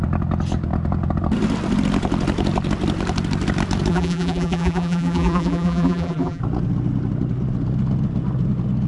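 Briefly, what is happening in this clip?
Small two-stroke outboard motor on an inflatable dinghy running steadily under way.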